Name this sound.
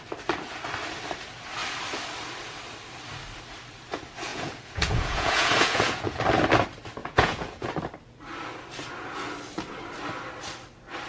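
cat litter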